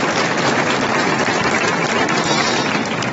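An audience applauding, faintly, dying away near the end.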